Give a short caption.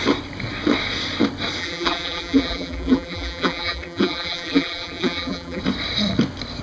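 A person chewing a mouthful of small pellet-shaped sweets close to the microphone.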